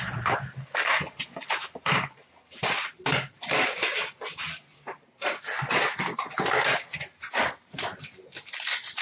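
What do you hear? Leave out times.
A cardboard box of trading-card packs being opened and the foil-wrapped packs handled: an irregular run of rustles, crinkles and small clicks.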